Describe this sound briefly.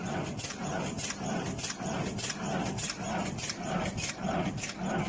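Pharmaceutical packing machine with a desiccant sachet inserter running in a steady cycle.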